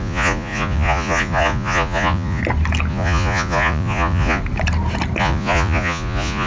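Rottweiler puppy eating dry kibble from a stainless steel bowl: quick, irregular crunches as it chews, several a second.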